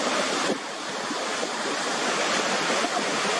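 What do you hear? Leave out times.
Waterfall rushing.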